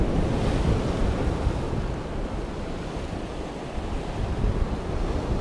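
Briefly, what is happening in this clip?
Sea waves surging and breaking against shoreline rocks, with wind buffeting the microphone.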